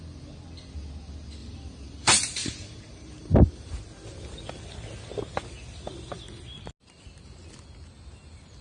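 A single sharp rifle shot about two and a half seconds in, followed a little over a second later by a loud, duller thump, then a few faint clicks.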